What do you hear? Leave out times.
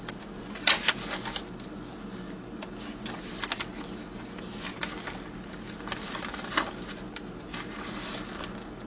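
Pages of a handmade junk journal's cardstock and paper signatures being turned and handled by hand: soft papery rustles and flicks at irregular moments over a steady low hum.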